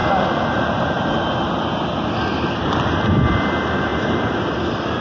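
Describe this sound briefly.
Steady outdoor background noise beside a stream.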